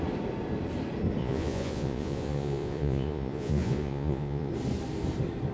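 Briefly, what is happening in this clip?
Stockholm Metro C14 subway car running on the rails, heard from inside the car: steady wheel-and-track rumble with irregular knocks from the rails, as the train pulls into a station.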